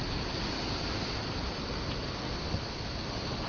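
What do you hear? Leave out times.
Steady loud rush of a waterfall and fast water pouring over rock shoals.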